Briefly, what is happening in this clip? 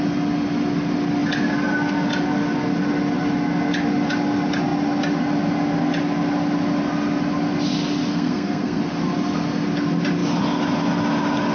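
Automatic car wash tunnel equipment running, heard through the glass of a viewing window.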